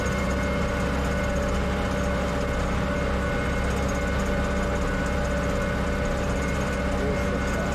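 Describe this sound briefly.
Tractor engine running steadily under load while pulling a Tolmet Thor subsoiler through stubble, the engine tone holding constant with no change in revs.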